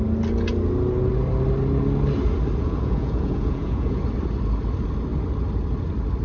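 Volkswagen Golf GTI's turbocharged 2.0-litre four-cylinder, fitted with a Neuspeed power module, aftermarket intake and turbo muffler delete, accelerating hard with its engine note rising in pitch for about two seconds. It then falls away into a steady low rumble of road noise.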